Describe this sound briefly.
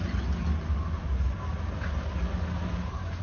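Classic cars driving past one after another, their engines making a steady low rumble.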